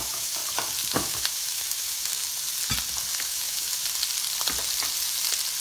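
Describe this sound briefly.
Chopped onions, ginger and garlic sizzling steadily in hot oil in a non-stick pan, with a wooden spoon stirring them and knocking against the pan now and then.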